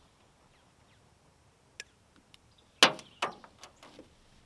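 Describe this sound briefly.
A few sharp knocks and thumps on a metal jon boat.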